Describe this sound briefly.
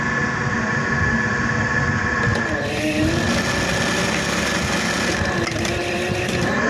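Juki industrial buttonhole sewing machine with its motor humming steadily.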